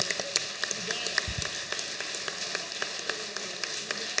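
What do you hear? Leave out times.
Applause from a room full of people.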